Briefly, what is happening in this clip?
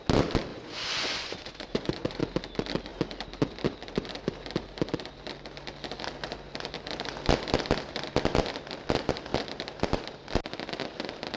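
Fireworks going off in a continuous dense crackle.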